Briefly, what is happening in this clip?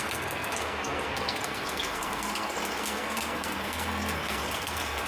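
Ghee melting in a hot nonstick pan, sizzling steadily with many fine crackles.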